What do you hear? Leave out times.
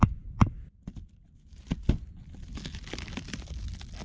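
The back of a hatchet hammering wooden stakes into the ground.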